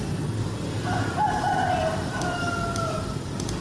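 A rooster crowing once: one long call of about two and a half seconds, starting about a second in and sinking in pitch as it trails off.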